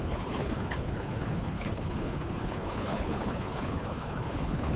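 Sea surf washing and breaking against a rock ledge, with wind rumbling on the microphone.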